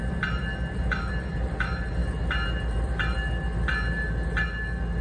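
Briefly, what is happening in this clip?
Canadian Pacific GE ES44AC diesel locomotive passing close by.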